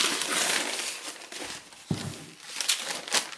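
Protective wrapping crinkling and rustling as it is pulled off a table-top radio. There is a dull thump about one and a half seconds in, more crackles after it, and another thump near the end.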